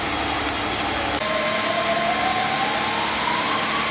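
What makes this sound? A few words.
siren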